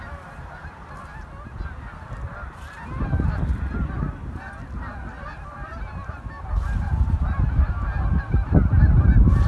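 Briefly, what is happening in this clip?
A large flock of birds calling continuously, many calls overlapping.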